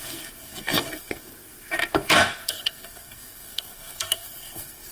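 Knocks and clicks from working a plastic knitting loom with a loom hook: one knock about a second in, a louder cluster about two seconds in, and two short clicks just after four seconds.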